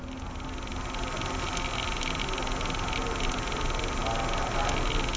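A static-like hiss with fine crackling clicks and a low hum, swelling steadily louder.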